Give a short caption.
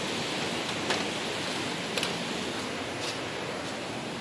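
Footsteps on a suspension footbridge's slatted deck.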